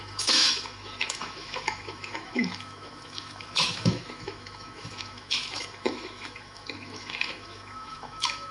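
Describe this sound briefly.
Close-miked wet eating sounds of semo fufu and spinach soup: chewing and lip-smacking, with fingers squishing in the soup.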